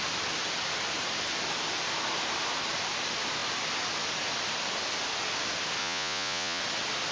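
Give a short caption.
Steady, even hiss from the nest camera's microphone, with no bird calls or other events.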